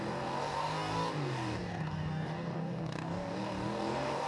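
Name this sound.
kart engine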